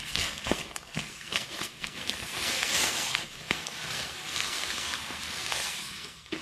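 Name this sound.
plastic packaging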